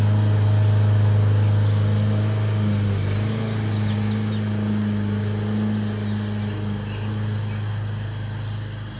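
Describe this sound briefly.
A steady low motor hum with a deep droning tone.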